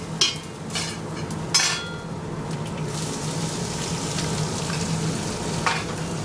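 Oil sizzling in a steel pot over a gas flame as a tempering of mustard seeds, urad dal, garlic and curry leaves fries, over a steady low hum. A steel spoon clicks against the bowl and pot several times as chopped red onion is added, and the sizzle brightens from about two and a half seconds in.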